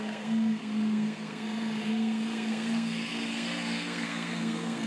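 Diesel 4x4 pickup truck's engine held at full throttle under heavy load while pulling the sled in a truck pull, a loud, steady drone that holds one pitch.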